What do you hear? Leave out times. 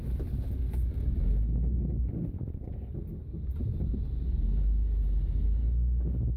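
Off-road vehicle's engine running under load and revving in spells, a loud low rumble that swells and eases.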